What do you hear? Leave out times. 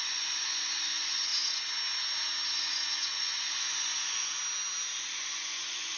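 Dremel 3000 rotary tool running with a steady high whine, its small bit grinding leadless solder wire into a bird's toe. The pitch wavers and dips now and then.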